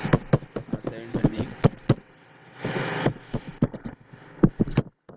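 Typing on a computer keyboard: irregular key clicks, several a second. There is a short breathy hiss just after two and a half seconds in.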